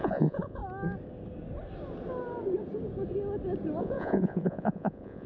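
Indistinct voices talking and exclaiming in short bursts over a steady rushing background noise.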